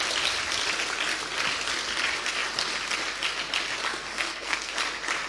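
Audience applauding steadily: many hands clapping at once, the agreed signal that the speaker's five minutes are up.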